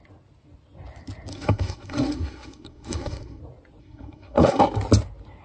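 Fluffy slime being squeezed, pulled and pressed on a tabletop: soft irregular squishing and tearing sounds with small clicks, loudest about four and a half seconds in.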